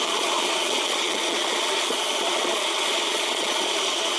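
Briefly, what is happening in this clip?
A steady mechanical hum that does not change, like a motor running.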